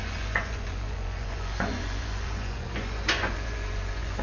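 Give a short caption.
Hitachi excavator's diesel engine running steadily with a low hum, heard from the operator's cab, with about a dozen sharp knocks and clunks from the arm and bucket at uneven intervals as the machine digs and dumps.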